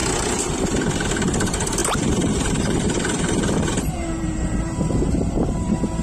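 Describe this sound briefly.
Diesel engines of tractors and a backhoe loader running hard in a loud, rough din.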